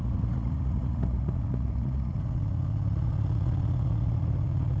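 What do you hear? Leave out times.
Motorcycle engine running at road speed under heavy wind rumble on the helmet microphone. The engine note climbs slowly several times as the bike picks up speed.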